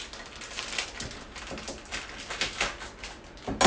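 Kitchen knife cutting on a cutting board: a run of irregular knocks, with one louder knock near the end.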